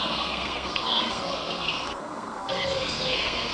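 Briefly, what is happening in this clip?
Small birds chirping and twittering without pause, many short overlapping calls.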